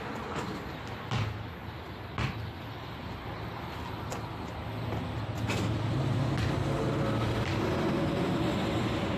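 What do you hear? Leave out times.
Basketball bouncing on a concrete driveway and striking the hoop.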